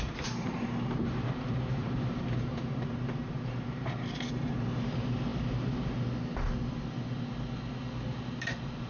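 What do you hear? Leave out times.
Hands working inside an ice machine: scattered knocks and clicks of tools and metal parts.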